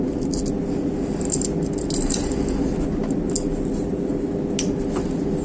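Handmade Soviet aluminium-handled folding knife clicking as its blade and lock are worked by hand: a handful of light metallic clicks, the sharpest about one and a half and two and a half seconds in, over a faint steady hum.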